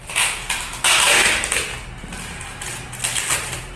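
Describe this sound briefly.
Plastic mailer wrapping and packing tape on a parcel being torn and pulled open by hand.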